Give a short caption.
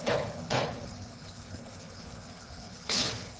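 Automatic car wash machinery heard from inside the car, a steady hum.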